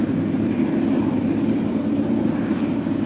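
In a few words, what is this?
combine harvester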